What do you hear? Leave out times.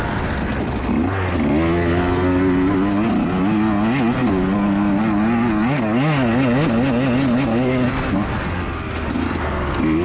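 Two-stroke enduro dirt bike ridden hard on a trail, its engine repeatedly revving up and dropping back as the rider works the throttle.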